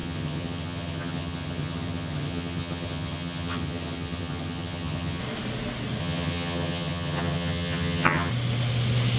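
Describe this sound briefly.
Diced zucchini, squash and eggplant frying in olive oil in an enameled cast-iron Dutch oven: a steady sizzle with a low hum underneath.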